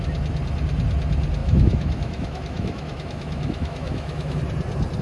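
Off-road vehicle's engine idling steadily, with a brief louder rumble a little over a second in.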